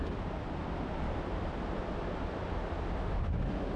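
Steady wind noise rushing over a body-worn GoPro's microphone, with a single low thump about three and a half seconds in.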